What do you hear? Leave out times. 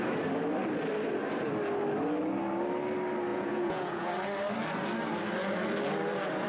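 Several sprint car engines racing on a dirt speedway oval, their pitches rising and falling and overlapping as the cars lap the track.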